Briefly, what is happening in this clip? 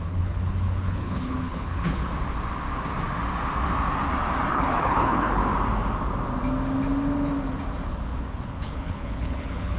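Street traffic: motor vehicles driving past over a steady low rumble.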